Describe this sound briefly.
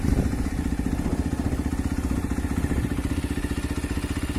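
Husaberg FE450E's single-cylinder four-stroke engine warming up after a cold start, idling with an even, rapid beat.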